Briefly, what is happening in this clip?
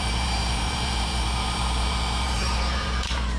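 Handheld heat gun running, a steady blowing rush with a fan-motor whine, as it shrinks heat-shrink tubing over a soldered wire splice.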